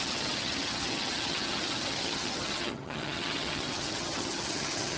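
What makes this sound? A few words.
weir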